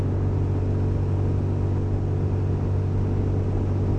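A 2006 Ducati Monster 620's air-cooled L-twin engine running at a steady cruising speed, its pitch holding level throughout.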